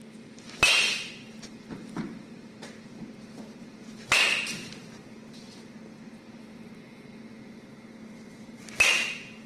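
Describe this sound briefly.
Baseball bat hitting pitched balls in batting practice.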